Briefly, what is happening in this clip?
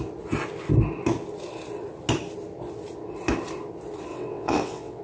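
Metal fork tapping and scraping against a bowl while mashing crumbly salted white cheese: scattered soft clicks and knocks.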